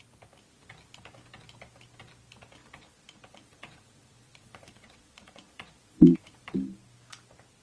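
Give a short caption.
Typing on a computer keyboard: a scatter of quick, light key clicks over a faint steady low hum.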